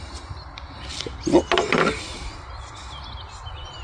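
Close handling noise: a quick cluster of sharp clicks and rustles about one and a half seconds in, from fishing tackle being worked by hand. Faint bird chirps near the end.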